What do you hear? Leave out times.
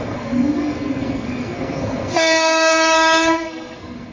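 Express passenger train hauled by a WAP-7 electric locomotive, sounding its air horn.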